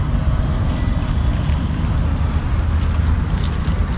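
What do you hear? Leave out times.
Wind buffeting a phone microphone outdoors: a steady low rumble.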